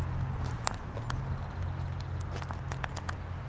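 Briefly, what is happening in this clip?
Footsteps on an asphalt parking lot, a few irregular steps, over a steady low rumble.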